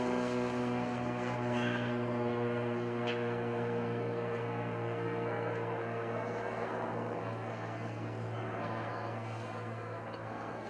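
Steady drone of a distant engine, its pitch falling slowly as it gradually fades.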